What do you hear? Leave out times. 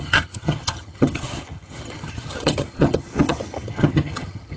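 Irregular knocks, clicks and scrapes of a metal poker being worked through the gap above a car's door glass, fishing for the inside door handle.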